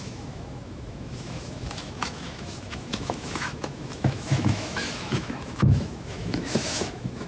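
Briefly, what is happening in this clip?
Heavy glossy magazines being handled and laid down on a table: soft paper swishes and slides, with one sharp knock late on as a magazine is set down.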